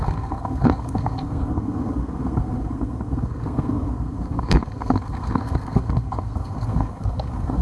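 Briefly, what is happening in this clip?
Mountain bike rolling down a rough dirt singletrack, picked up by a bike-mounted action camera.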